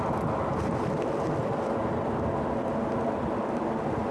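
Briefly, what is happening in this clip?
Diesel locomotive engines of a trio of EMD yard locomotives droning steadily as the train approaches slowly from a distance.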